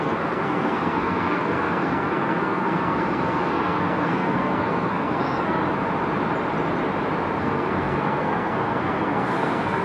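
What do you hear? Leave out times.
Bucket wheel excavator working: a steady, even machinery drone with a faint constant whine in it.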